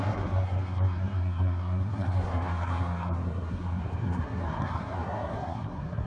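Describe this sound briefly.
A car engine running steadily with a low, even hum.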